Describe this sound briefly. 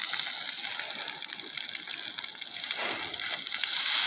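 A burning pile of cut brush crackles with scattered sharp pops.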